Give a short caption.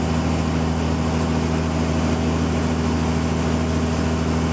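Fishing boat's engine running steadily, an even low hum that never changes.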